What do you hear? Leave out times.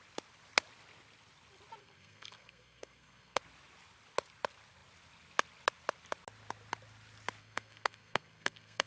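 Water splashing and sloshing as hands work in shallow river water at a bamboo-stake fish trap.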